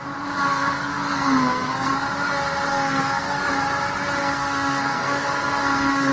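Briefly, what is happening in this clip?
A Claas Jaguar 890 forage harvester chopping grass, with a John Deere tractor running alongside: a steady high-pitched machine drone.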